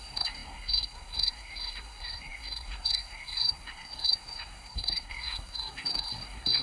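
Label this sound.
insect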